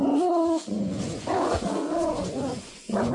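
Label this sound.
dog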